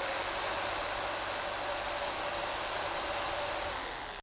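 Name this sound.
electric drill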